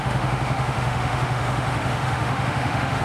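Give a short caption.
Harley-Davidson Street Glide's Twin Cam 103 V-twin idling steadily, with an even low pulse and no revving.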